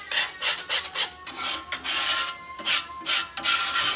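A utensil scraping and stirring a thick oil-and-flour roux in a cast-iron skillet, in quick repeated strokes about two or three a second, as the roux is browned.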